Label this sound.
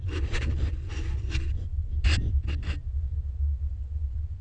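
bison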